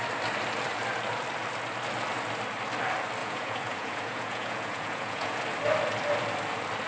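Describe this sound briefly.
Bicol Express (pork and string beans in reduced coconut milk) sizzling steadily in a wok over a gas burner, with a couple of small pops.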